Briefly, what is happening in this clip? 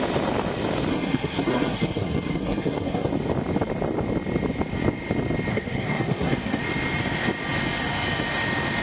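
Airbus A320 jet engines running at low power as the airliner rolls and taxis past, a steady rushing noise with a whine.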